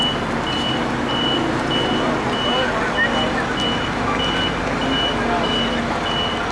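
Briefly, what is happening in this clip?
Reversing alarm on an Irisbus Crossway LE city bus: a steady series of short, high beeps over the bus's idling engine as it backs slowly.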